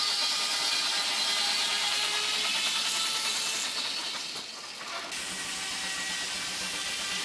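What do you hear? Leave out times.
Large circular sawmill blade, driven by a steam traction engine, whining as it cuts through a log.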